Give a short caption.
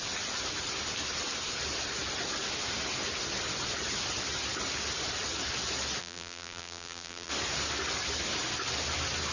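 Steady rain falling on broad leaves, with individual drops ticking sharply now and then.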